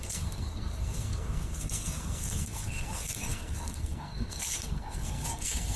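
Dry grass and fallen leaves rustling and crackling as a tabby kitten pounces and steps through a pile of dry mulch, in several brief crackles.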